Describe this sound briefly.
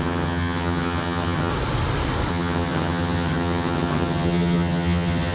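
Steady low hum of a running vehicle engine with outdoor traffic noise.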